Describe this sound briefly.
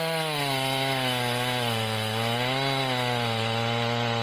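Old two-stroke chainsaw revved up and down again and again, falling back toward idle between blips.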